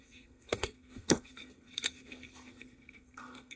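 Small hand tools clicking and snipping on wire: a few short, sharp snips, some in quick pairs, the loudest about one and a half seconds in.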